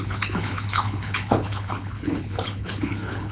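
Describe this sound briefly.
Close eating sounds: people chewing a meal of curry, roti and rice, a run of faint, irregular wet smacks and small clicks over a steady low hum.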